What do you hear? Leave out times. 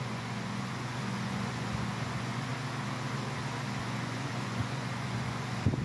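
Two high-velocity floor fans, a Lakewood HV-21T and a Lasko H20301, running together: a steady rush of air over a low motor hum.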